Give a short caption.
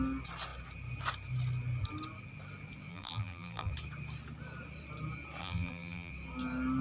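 Night insects: a steady high-pitched drone with crickets chirping in fast pulse trains.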